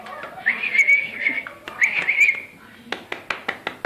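A Spanish water dog puppy whining in high-pitched, wavering whimpers, in two stretches. Near the end comes a quick run of about eight sharp clicks.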